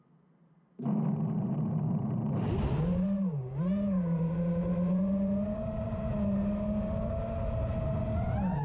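Five-inch FPV quadcopter's brushless motors and tri-blade propellers spinning up sharply about half a second in, then a loud whine as it takes off and flies. The pitch dips and wobbles briefly, holds steady, and rises near the end. It is heard close up through a camera mounted on the quad.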